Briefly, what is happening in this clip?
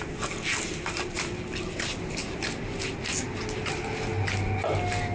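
Hands kneading stiff wheat-flour dough in a large metal basin: irregular soft squishing and slapping.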